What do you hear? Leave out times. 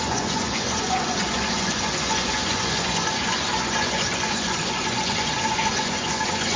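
Steady running, pouring water from an aquarium gravel vacuum drawing water and sand out of a reef tank's sand bed, with a faint steady hum underneath.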